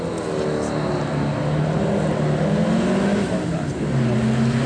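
Porsche 356 Speedster's engine running as the car drives past, its note steady and growing louder over the last second or so.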